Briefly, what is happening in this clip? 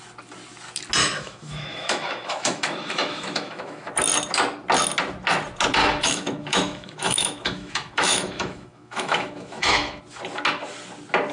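Hand socket ratchet clicking in short strokes as bolts are run down, with metal clinks and a knock of tools against the frame.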